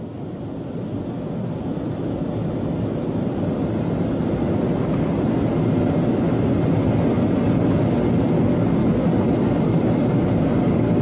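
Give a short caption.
Aircraft cabin noise: the steady drone of engines and rushing air heard from inside a plane in flight.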